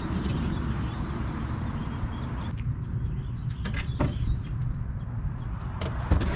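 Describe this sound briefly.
Sheets of plywood being handled and laid onto a wooden drawer frame.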